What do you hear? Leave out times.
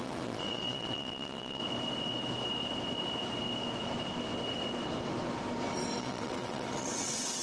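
Sydney Trains double-deck electric train in an underground station, standing at the platform with a steady electrical hum.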